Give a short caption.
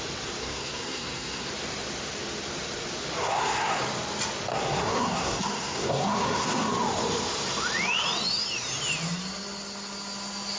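CNC wood router with a 9 kW HSD spindle: a steady machine hiss.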